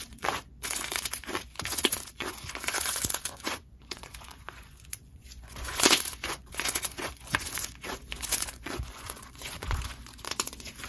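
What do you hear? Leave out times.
Hands squishing and pressing a clear crunchy slime mixed with bingsu foam beads and soft star add-ins, giving a dense run of crackling crunches.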